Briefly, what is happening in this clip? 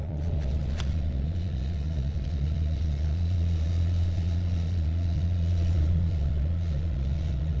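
Quaddragon off-road buggy's engine running under load, heard from on board, its note stepping up and down with the throttle over a steady low rumble.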